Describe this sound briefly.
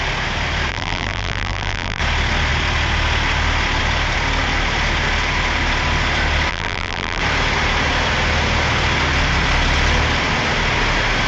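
Semi tractor's diesel engine running steadily at low revs, heard loud and close as the truck creeps forward under load.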